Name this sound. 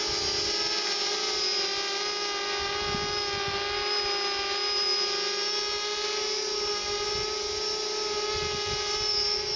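quadcopter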